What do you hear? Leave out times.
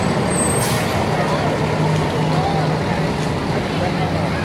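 A fire truck's diesel engine running steadily as the truck rolls slowly past close by, with voices in the background.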